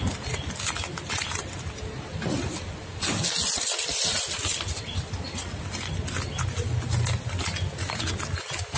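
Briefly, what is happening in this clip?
Crackling and rustling of rice paper and fresh herbs being handled and rolled by hand.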